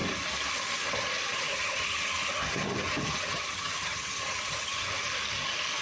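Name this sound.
frying food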